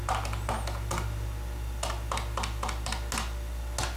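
Keys of a handheld calculator being pressed, about a dozen light clicks in quick, uneven runs, over a steady low hum.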